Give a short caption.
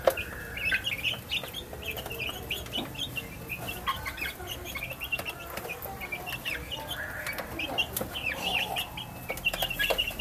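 A flock of half-grown chicks peeping continuously in many short, high chirps while they feed, with scattered sharp taps of beaks pecking at the feed dish and wooden floor.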